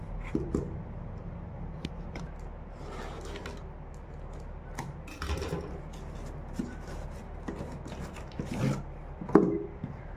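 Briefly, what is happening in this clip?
Kitchen knife slitting packing tape on a cardboard delivery box, with scraping, rubbing and handling of the cardboard: a series of short scrapes and sharp knocks.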